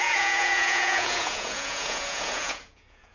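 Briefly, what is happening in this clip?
Cordless drill boring holes in a plate: a short run.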